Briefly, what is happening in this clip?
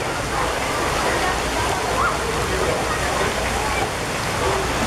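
Steady rushing of splashing, falling water from a water-park splash-pool fountain, with children's voices and a few high squeals in the background.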